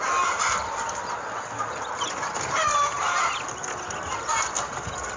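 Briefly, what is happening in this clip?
A flock of caged farm quail calling.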